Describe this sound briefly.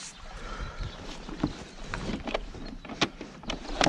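Double-bladed kayak paddle dipping and pulling through calm water, one uneven splashing stroke after another.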